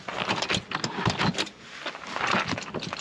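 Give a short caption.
Rooftop-tent ladder being handled and set against the car: an irregular run of metallic clicks, clacks and rattles.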